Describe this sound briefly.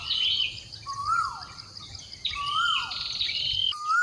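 Bird calls.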